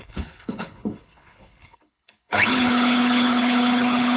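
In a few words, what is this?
router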